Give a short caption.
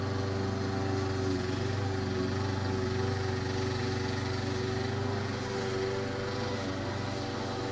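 A motor running steadily, holding an even pitch throughout.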